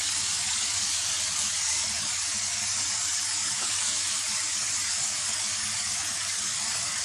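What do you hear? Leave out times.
A steady, loud hiss that holds even throughout, with no rhythm of strokes or distinct knocks.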